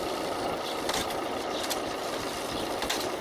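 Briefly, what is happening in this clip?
A car engine running steadily at idle.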